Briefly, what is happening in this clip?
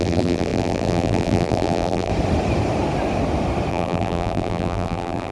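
Rough surf breaking and washing up a sand beach, with a deep rumble of wind on the microphone.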